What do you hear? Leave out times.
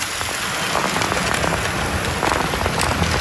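HO scale model freight train running on sectional track: a faint, steady light clatter of the wheels on the rails with a low motor hum.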